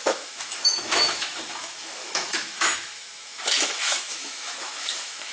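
Scattered light clicks and clatters of hand tools and small parts being handled, about eight separate knocks over a few seconds.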